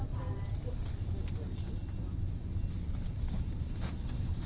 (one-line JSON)
{"title": "Makung Airport, Taiwan - In the cabin", "date": "2014-10-23 19:45:00", "description": "In the cabin", "latitude": "23.56", "longitude": "119.63", "altitude": "30", "timezone": "Asia/Taipei"}